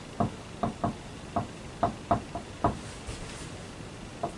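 Dry-erase marker writing on a whiteboard: faint, irregular taps of the tip against the board, with a soft scratching stroke a little after the middle.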